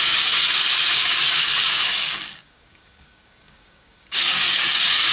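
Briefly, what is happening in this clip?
Small electric drill with a 1.5 mm bit boring slowly into the diecast metal rivet post of a Hot Wheels redline car body, drilling it out to take a reproduction rivet.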